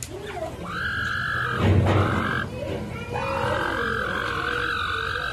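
Female grey francolin sitting on her egg gives two long drawn-out calls as a hand reaches under her, the defensive call of a brooding hen disturbed on the nest. A short low thump about one and a half seconds in, between the calls.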